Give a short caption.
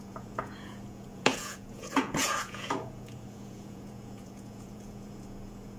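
Kitchen utensils scraping and knocking against a plastic mixing bowl and a metal muffin tin as oat batter is scooped and spooned into the cups. The clatter comes in scattered bursts of short clicks and scrapes.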